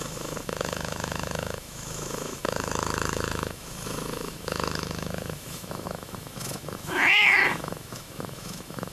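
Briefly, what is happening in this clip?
Ginger tabby cat purring close to the microphone, the sound changing with each breath in and out.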